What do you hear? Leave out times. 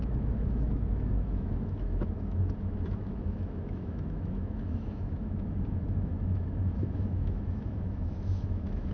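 A car driving at low speed, heard from inside the cabin.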